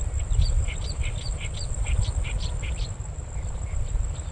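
Rural field ambience: a quick run of short, high chirps, roughly four a second, over a steady high insect trill and a low wind rumble on the microphone.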